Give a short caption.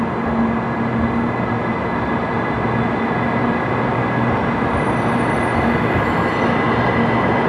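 Shinkansen bullet train rolling slowly in along the platform: a steady rumble and rail noise with a low hum and thin whining tones, slowly getting louder.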